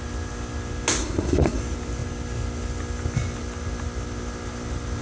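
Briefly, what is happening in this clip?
A few light knocks of clear acrylic enclosures being handled.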